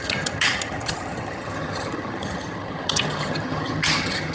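A thin metal pry tool working under the glued back cover of a phone, giving a handful of scattered sharp clicks and faint scraping as the cover's edge and its softened adhesive are worked loose.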